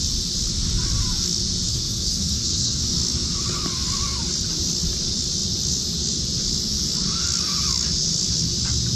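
Steady insect chorus in the trees around a pond, with a bird giving three short arching calls a few seconds apart.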